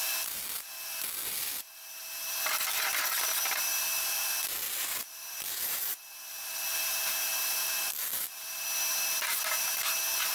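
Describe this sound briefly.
MIG welder running beads on thin-wall exhaust header tubing.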